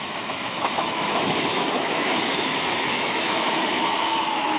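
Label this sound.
steam train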